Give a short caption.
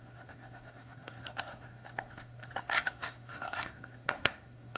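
Thin metal pick scraping and prying baked eyeshadow out of a plastic compact: clusters of sharp clicks and scratches with short pauses between.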